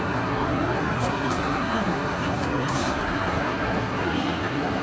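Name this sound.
ambient noise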